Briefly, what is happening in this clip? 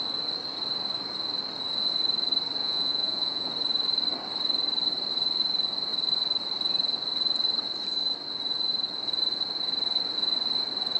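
Steady high-pitched chirring of crickets over a dull, even background noise.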